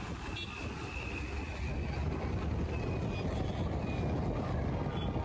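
Wind rushing over the microphone of a pillion rider on a moving motorbike, with the bike's engine and road traffic running underneath.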